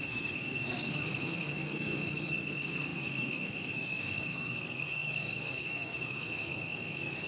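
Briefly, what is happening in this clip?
Insects droning in the trees: one steady, high-pitched whine that holds its pitch without a break.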